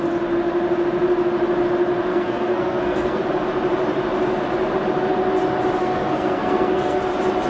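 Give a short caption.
EP07 electric locomotive hauling passenger coaches past, giving a steady two-tone electric hum that rises slightly in pitch.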